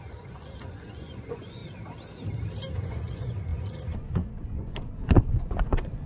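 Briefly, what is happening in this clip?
Clicks and knocks of heavy game-fishing tackle and gear on a small boat while a hooked fish is played.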